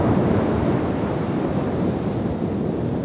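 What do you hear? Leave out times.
Ocean surf breaking on a sandy beach.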